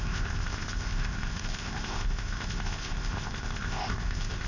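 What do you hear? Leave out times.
Underwater ambience on a rocky reef: a dense, steady crackle of tiny clicks over a low rumble.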